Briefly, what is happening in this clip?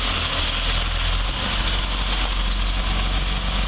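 Caterpillar C7 inline-six diesel engine of a Blue Bird school bus running as the bus drives off across a lot and comes back, its pitch shifting up and down in steps.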